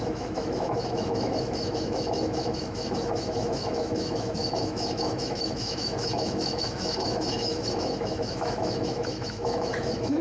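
A fast, even rasping scratch, several strokes a second, with scattered small clicks and knocks.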